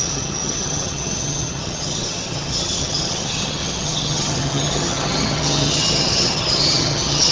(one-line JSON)
{"title": "Bandar Kota Bharu, Kelantan, Malaysia - Edible Bird Nest farming in Kota Bharu, Kelantan, Malaysia", "date": "2019-08-28 00:10:00", "description": "Midnight stereo recording outside a building used for Edible Bird Nest farming, continuously playing a short loop of nesting Swifts to attract birds.", "latitude": "6.13", "longitude": "102.24", "altitude": "14", "timezone": "Asia/Kuala_Lumpur"}